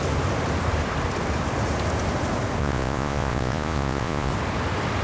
Contención Island Day 35 inner west - Walking to the sounds of Contención Island Day 35 Monday February 8th
The Poplars
East wind
blowing snow
what is traffic noise
what is the wind
A tracery of dead ivy
laces the tree trunks
The wall pillar
leans out at an angle
8 February 2021, 09:21